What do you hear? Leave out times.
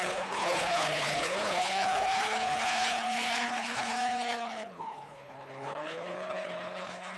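Drift cars sliding on track: engines revving hard, the pitch rising and falling with every throttle stab and gear change, over steady tyre squeal.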